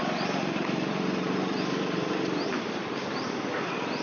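Outdoor background sound: short high rising chirps repeating every fraction of a second over a low steady drone that fades after about two and a half seconds, with two sharp clicks, one about a second in and one near the end.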